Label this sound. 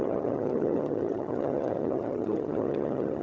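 wind noise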